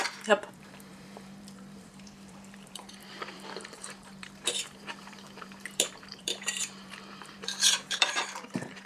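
Knife and fork clinking and scraping on a glass dinner plate as chicken is cut, with a handful of sharp clinks scattered through and a cluster near the end. A faint steady hum runs underneath.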